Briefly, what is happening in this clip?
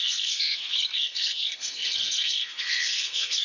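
Many budgerigars chattering together without pause, a dense, loud mix of squawks and chirps.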